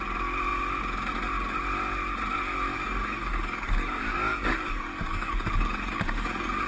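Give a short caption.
KTM dirt bike engine running on a trail ride, the throttle rising and easing as the bike moves along.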